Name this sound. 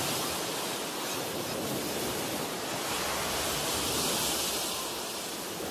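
surf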